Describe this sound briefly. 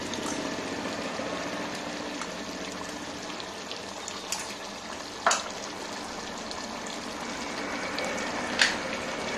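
Steady sizzling hiss of food cooking on a gas stove, broken by a few sharp clicks against the pots.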